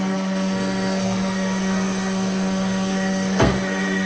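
Electric juicer motor running with a steady hum. There is a single short knock about three and a half seconds in.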